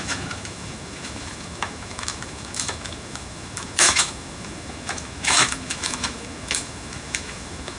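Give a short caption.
Plastic shrink wrap being torn and peeled off a Blu-ray case. It starts with scattered sharp clicks and rustles.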